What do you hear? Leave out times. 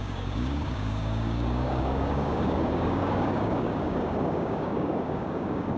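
Motorcycle riding with heavy wind buffeting on the microphone.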